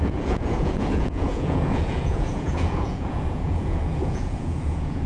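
A MARTA rapid-transit rail car running along the track, heard from inside the passenger cabin. There is a steady low rumble, with a few sharp clicks in the first second or so.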